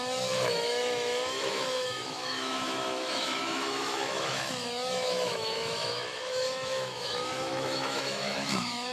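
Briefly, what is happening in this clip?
Align T-Rex 700 Nitro RC helicopter flying manoeuvres: its two-stroke glow engine and rotor run at high revs, the pitch wavering up and down as it turns and passes.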